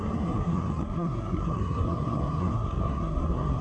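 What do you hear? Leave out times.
Electric motor and propeller of an Apprentice S 15e RC trainer plane in flight: a steady whine that rises and falls with the throttle.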